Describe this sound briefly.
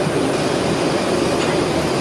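Steady rushing hum of airliner cabin air conditioning.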